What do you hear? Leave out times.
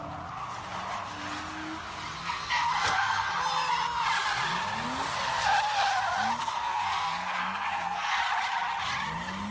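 Drift cars sliding on a track: tyres squealing through long slides while the engines rev in repeated rising sweeps.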